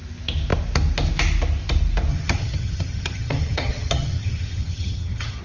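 A quick, uneven run of sharp clicks and taps, about a dozen in three and a half seconds, as a hand handles a chrome urinal flush valve, over a steady low hum.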